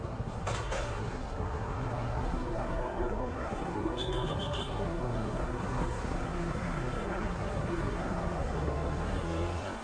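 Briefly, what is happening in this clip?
Yamaha Sniper 150 motorcycle riding through traffic: steady engine and wind noise.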